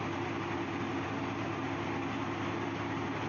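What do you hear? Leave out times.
Homemade diesel-driven band sawmill running steadily while sawing a teak log being pushed through the blade by hand.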